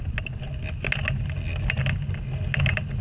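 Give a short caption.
Wheelchair rolling over a rough, unfinished path: a steady low rumble of the wheels with frequent irregular clicks and rattles.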